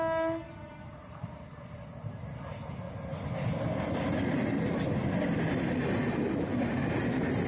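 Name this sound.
train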